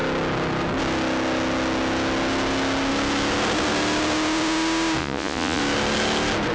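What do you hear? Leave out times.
V8 Supercar's V8 engine at racing speed, heard inside the cockpit, very loud throughout. Its note climbs and drops again and again as the car accelerates, brakes and changes gear, with short breaks at the shifts.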